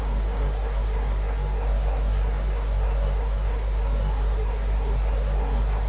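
Steady electrical mains hum: a low buzz with a ladder of overtones, unchanging throughout.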